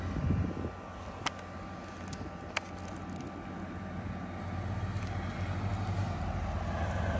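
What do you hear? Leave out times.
Steady low mechanical hum with a few light clicks and crinkles from a plastic-wrapped frozen sushi tray being handled.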